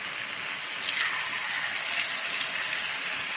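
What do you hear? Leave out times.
Potato and rice-flour dough pieces deep-frying in hot oil in a kadai, a steady sizzle with bubbling.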